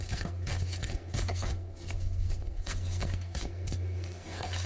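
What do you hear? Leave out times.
Tarot cards being shuffled and handled by hand: an irregular run of short papery snaps and clicks, over a steady low hum.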